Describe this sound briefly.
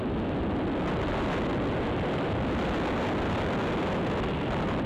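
Electric motor and propeller of an AXN foam radio-control plane, heard from onboard.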